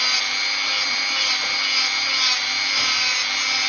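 Dremel 3000 rotary tool on its flexible shaft at speed six, running a 120-grit sanding band lightly over a resin and wood piece: a steady, even high whine.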